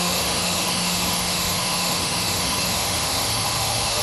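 Steady recording hiss, with the last plucked note of an oud dying away beneath it, its low tone fading out near the end.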